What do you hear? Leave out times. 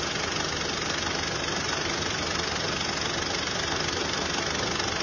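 Heavy construction machinery engines running steadily at an even pitch, with no breaks or revs.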